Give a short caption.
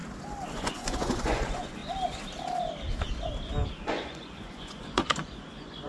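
Birds at a feeding table.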